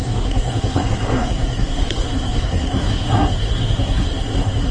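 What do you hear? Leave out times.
Yamaha R15 motorcycle's single-cylinder engine running under way on a rough dirt trail.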